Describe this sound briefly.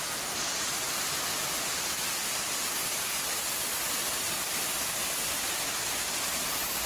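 Fast-flowing river rushing over rocky whitewater rapids: a steady, even rush of water.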